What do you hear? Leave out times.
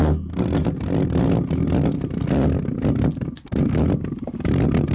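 Homemade valveless pulse jet running with a loud, steady buzz.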